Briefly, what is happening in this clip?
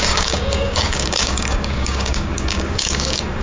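Crinkling and crackling of a small foil-lined snack wrapper being snipped open with scissors and squeezed by hand, in scattered sharp crackles.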